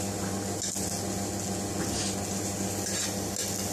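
Steady hum of kitchen equipment, with a few short scrapes and clinks of utensils against cookware.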